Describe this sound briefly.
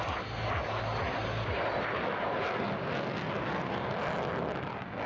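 Lockheed Martin F-35A's single Pratt & Whitney F135 turbofan running at high power with afterburner during a display maneuver, a loud jet noise.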